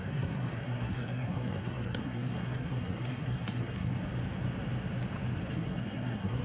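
Steady low rumble of an engine running, even throughout, with a few faint clicks.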